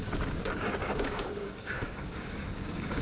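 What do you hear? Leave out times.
Mountain bike being ridden along a dirt trail: a steady rushing of wind on the microphone mixed with tyre rumble over the dirt.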